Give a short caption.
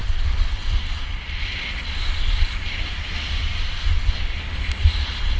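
Wind buffeting the microphone of a camera carried while skiing downhill, over a steady hiss and scrape of skis on snow that swells and fades with the turns.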